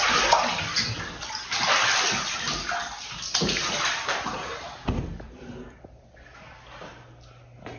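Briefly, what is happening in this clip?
Salt water in a flotation pod splashing and sloshing as a hand scoops it up and lets it pour back.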